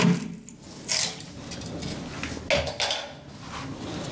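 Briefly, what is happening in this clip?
Chisel knocked and pried into a fiberglass-skinned foam support to cut out a notch.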